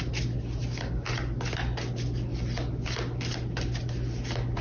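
Tarot cards being shuffled by hand, faintly: a run of soft, irregular card clicks and flicks.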